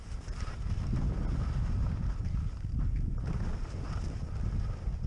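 Wind rumbling and buffeting on the microphone of a body-worn camera moving fast down a snow slope. Every second or so there is a brief hiss of edges scraping the snow in turns.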